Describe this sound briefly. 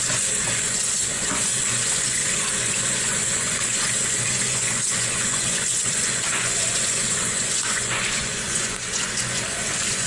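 Tap water running into a steel sink while raw pork trotters are rubbed and rinsed by hand in a metal colander, with scattered small knocks and splashes.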